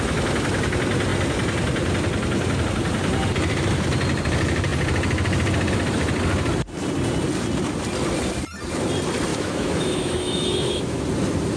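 Steady roar of a swollen, fast-flowing river in flood, churning past a bridge. It drops out briefly about seven and nine seconds in.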